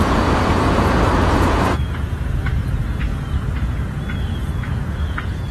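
Steady street traffic noise that cuts off about one and a half seconds in. A low outdoor rumble follows, with a bird chirping repeatedly in short falling notes, about two a second.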